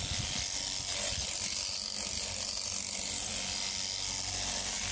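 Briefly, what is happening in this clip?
Electric sheep-shearing clippers running steadily with a fast, rattling buzz as the fleece is cut from a Shetland sheep.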